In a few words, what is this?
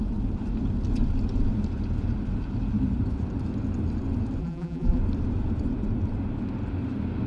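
car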